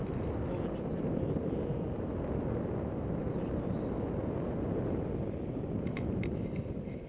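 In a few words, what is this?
wind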